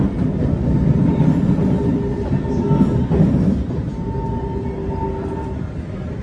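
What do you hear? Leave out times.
Inside a C151 metro train car with Mitsubishi Electric GTO chopper traction motors.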